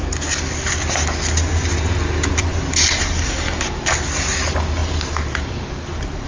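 Pages of a comic book being handled and turned by hand: paper rustling and crinkling with scattered taps, the sharpest snap about three seconds in.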